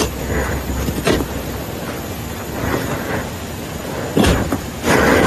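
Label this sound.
seam ripper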